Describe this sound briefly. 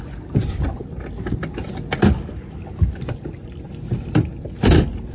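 Metal clunks and knocks from a Minn Kota bow-mount trolling motor being swung over on its mount on an aluminum boat's bow.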